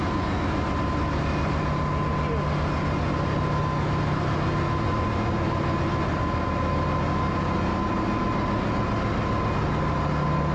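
Ship's engine-room machinery running: a loud, steady drone with a constant low hum and a thin steady whine above it.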